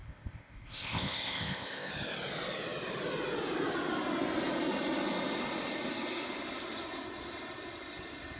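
Aircraft flying by: a rushing noise with a steady high whine that starts suddenly about half a second in, the rush slowly falling in pitch.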